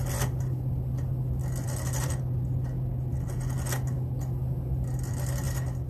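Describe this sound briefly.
Light metallic clicks, scrapes and rattles of a reassembled brass clock movement being handled and its wheels turned by hand, a check that everything spins freely without binding. The handling sounds are irregular and sit over a steady low hum.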